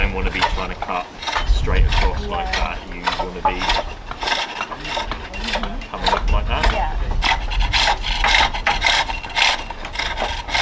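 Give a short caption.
Hook tool cutting a green-wood bowl on a pole lathe: a continuous, rhythmic scraping of tool on wood as the work spins back and forth under the cord.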